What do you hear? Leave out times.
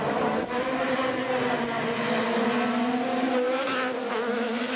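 Several autocross race cars' engines running hard at high revs together on a dirt track, a steady, slightly wavering engine note.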